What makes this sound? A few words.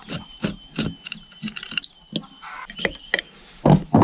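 hand tools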